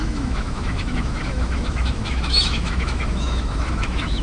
Johannes Kepler Universität Linz, Linz, Österreich - teich
universität linz, teich